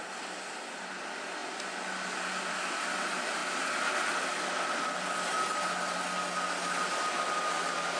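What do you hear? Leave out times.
Two Class 86 electric locomotives hauling a container freight train past, growing louder as they approach and staying loud as they go by. A steady low hum and a higher whine sit over the rush of wheels on rail.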